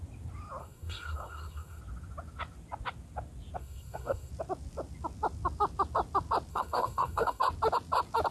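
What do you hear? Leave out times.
Chukar partridge calling.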